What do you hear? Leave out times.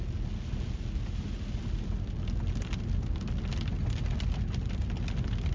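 Inside a VW T4 campervan driving in the rain: a steady low rumble of engine and tyres on the wet road, with raindrops ticking on the windscreen and roof.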